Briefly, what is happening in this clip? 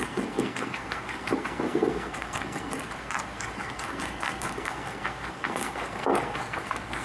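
Two guinea pigs chewing food from a plastic bowl: a quick irregular patter of small crisp clicks from their teeth and the bowl.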